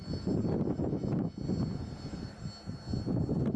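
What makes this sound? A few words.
RC plane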